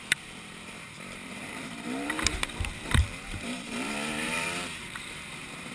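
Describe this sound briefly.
Off-road motorcycle engine being ridden hard, its pitch rising and falling constantly as the throttle opens and closes, with scattered knocks and thumps.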